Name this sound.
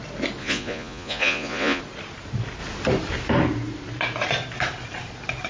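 cereal and spoon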